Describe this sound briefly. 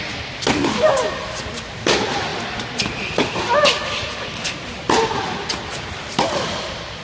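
Tennis rally on an indoor hard court: sharp pops of racket strings striking the ball.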